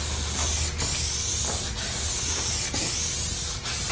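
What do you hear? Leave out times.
Aerosol can of guide coat hissing as it is sprayed in sweeping passes over a primed steel tailgate.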